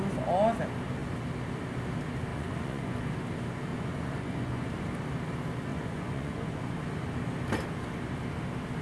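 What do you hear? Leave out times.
Steady low background hum, with a few light clicks and clinks of a small knife against a ceramic bowl as tomato seeds and pulp are scraped out of the wedges.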